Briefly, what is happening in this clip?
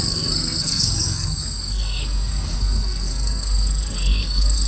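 Steady high-pitched insect drone of rural fields.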